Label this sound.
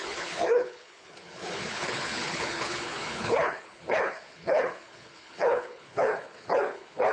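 dog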